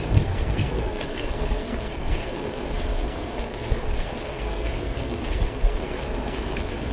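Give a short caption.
Steady rain falling.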